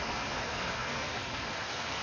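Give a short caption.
Steady rushing noise of surf breaking on a beach, with wind on the microphone.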